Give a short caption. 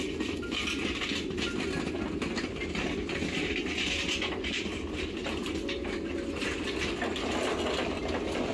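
Metal handcarts loaded with tubs of grain rattling and clinking as they are pushed over concrete, with many small knocks over a steady rolling rumble.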